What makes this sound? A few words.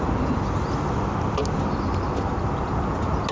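jump starter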